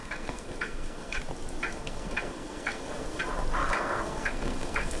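A steady run of clock-like ticks, about two to three a second, over a constant noisy background.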